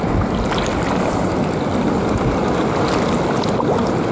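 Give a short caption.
Sea water lapping and washing, a steady noisy wash with a few short sharp splashes or clicks scattered through.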